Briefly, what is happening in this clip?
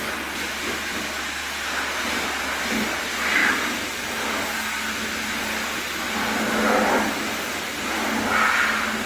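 Steady hissing spray from a car-wash hose wand over a constant low hum.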